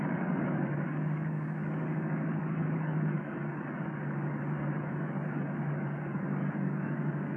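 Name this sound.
car engine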